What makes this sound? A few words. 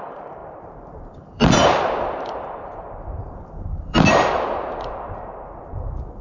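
revolver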